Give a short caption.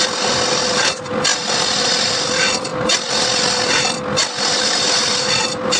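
Metal lathe boring the centre hole of a metal disc: the tool cutting with a scraping hiss that comes and goes, over the steady hum of the running lathe.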